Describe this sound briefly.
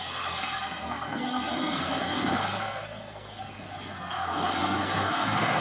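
HMT tractor's diesel engine running at low speed as it pulls a heavily loaded sugarcane trailer.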